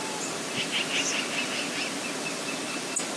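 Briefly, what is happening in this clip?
Steady outdoor hiss of a flowing river on an open-air wildlife-camera microphone.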